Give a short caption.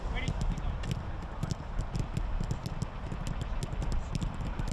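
Footballs being kicked in a passing drill.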